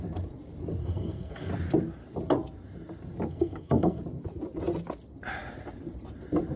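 Wet trammel net being hauled by hand into a small fibreglass boat, with rustling and irregular knocks of net and floats against the hull; sharp knocks about one and a half and three and a half seconds in.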